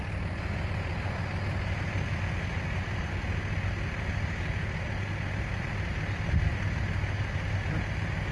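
A vehicle engine idling steadily, a low even hum, with one short low thump about six and a half seconds in.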